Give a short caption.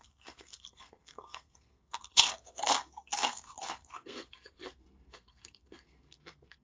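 Close-miked crunching of crisp cracker sticks being bitten and chewed, in four bouts of dense crunching with lighter chewing in between.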